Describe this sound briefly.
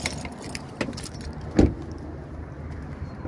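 Keys jangling, with a run of clicks and knocks from handling inside the vehicle as the hood release is reached for and the driver gets out.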